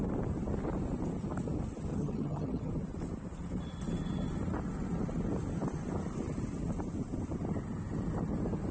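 Wind buffeting the microphone of a rider on a moving two-wheeler, over steady engine and road noise.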